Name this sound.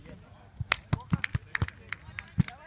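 volleyball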